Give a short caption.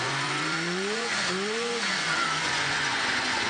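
1989 Arctic Cat Jag AFS snowmobile's two-stroke engine under way.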